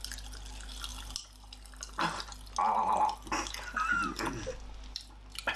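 Popping candy crackling in an open mouth: a dense patter of tiny pops and clicks, dying down after about a second and a half, when a voice-like hum and laughter take over.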